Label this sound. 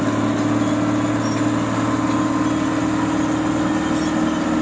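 combine harvester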